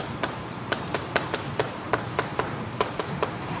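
Chalk writing on a blackboard: an irregular run of sharp chalk taps, several a second, as symbols are written out.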